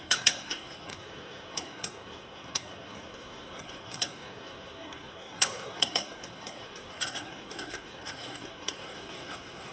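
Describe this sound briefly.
Irregular metallic clinks and clicks as metal hose clamps and a chrome heat shield are handled against a chrome motorcycle exhaust pipe, over a steady low hiss.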